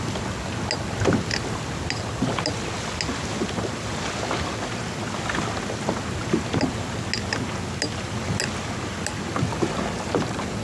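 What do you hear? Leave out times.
Small waves slapping against a kayak hull in short, sharp knocks at irregular intervals, over a low, steady wash of water and wind.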